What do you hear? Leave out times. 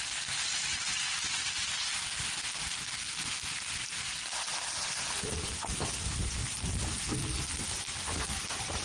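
Beefsteak pieces and halved tomatoes sizzling on a hot flat cooking stone: a steady hiss that swells louder several times.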